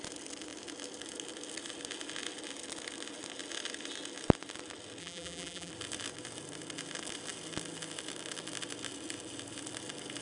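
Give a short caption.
Stick (MMA) welding at 190 A with a 4 mm electrode: the steady hissing crackle of the arc, with a few sharp pops scattered through it.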